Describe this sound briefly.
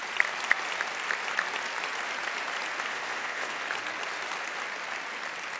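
Audience applauding.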